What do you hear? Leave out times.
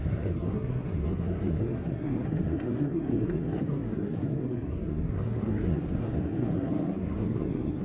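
Mitsubishi Fighter truck's turbocharged diesel engine, heard from inside the cab while driving over a rough dirt road.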